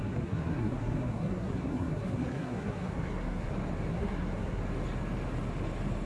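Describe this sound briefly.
SU46 diesel locomotive shunting with a rake of passenger coaches: the engine running with rail and wheel noise.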